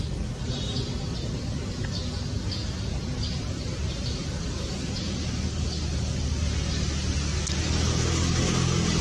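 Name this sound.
motor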